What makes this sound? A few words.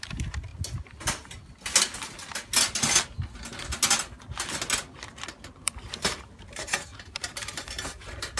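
cage trap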